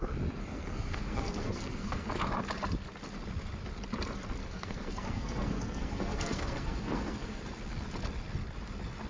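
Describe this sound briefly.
Mountain bike riding down a rough dirt trail: a constant rumble and rattle from tyres and bike over the bumps, with many sharp knocks and wind buffeting the microphone.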